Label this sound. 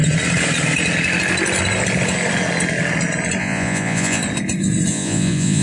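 chainsaw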